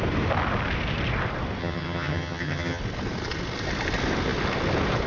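Riding a Kawasaki dirt bike: steady wind rumble buffeting the bike-mounted camera's microphone, mixed with the motorcycle's engine and tyre noise.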